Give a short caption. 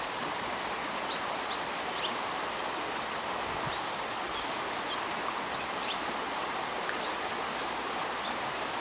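Steady rushing noise like a running stream. Faint, high bird chirps sound over it.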